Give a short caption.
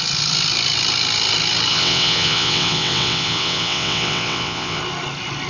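A bowl gouge cutting the inside of a spinning cherry bowl on a wood lathe: a steady hiss of shavings peeling off.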